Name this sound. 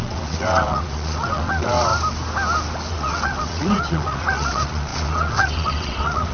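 goose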